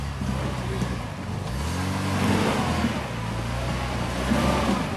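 Off-road vehicle engine revving under load, its pitch climbing at the start, dipping and climbing again about a second in, then rising once more near the end.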